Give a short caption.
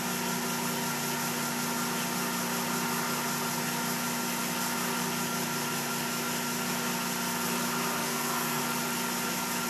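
Metal lathe running under power while a round carbide insert on a boring-head radius cutter turns a ball end on a bar: a steady machine hum with a whine over a hiss.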